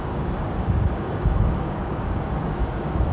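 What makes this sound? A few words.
background noise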